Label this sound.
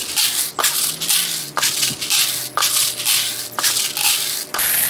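coffee beans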